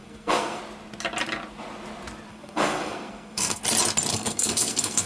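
Hands handling a Lenovo Yoga Tab 3 tablet's plastic back and hinge: a few short scrapes, then a quick run of clicks and rattles lasting about two seconds near the end.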